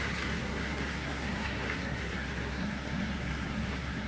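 Off-road 4x4's engine running steadily at idle, its pitch holding level throughout.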